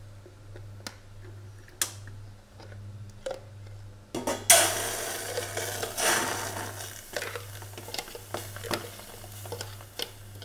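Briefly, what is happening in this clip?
A spoon scraping and knocking against a blender jug and a stainless steel saucepan as thick blended chili paste is scraped out into the pot, with many quick clicks and taps.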